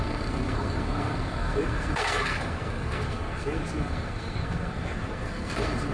北投區中和里, Taipei City - At the roadside
In front of fried chicken shop, Traffic Sound
Sony PCM D50+ Soundman OKM II